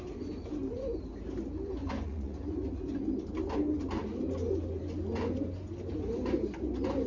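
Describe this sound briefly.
A loft full of racing pigeons cooing, many birds at once in a continuous overlapping low warble. Scattered sharp clicks and taps sound through it, over a steady low hum.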